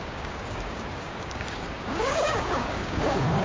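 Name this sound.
tent poles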